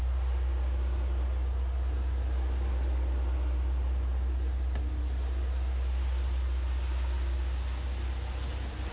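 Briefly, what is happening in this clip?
Sportfishing boat's inboard engines running steadily under way at trolling speed, a constant low rumble with the rush of wind and the churning wake over it.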